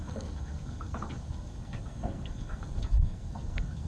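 Water lapping and dripping around a small aluminium jon boat, with scattered light clicks from handling fishing gear. One loud low thump about three seconds in.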